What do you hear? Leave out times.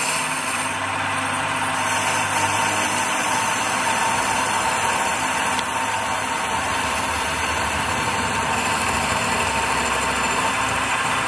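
A belt-driven metal lathe running, its cutting tool facing a spinning metal disc blank: a steady machine hum mixed with the hiss of the cut.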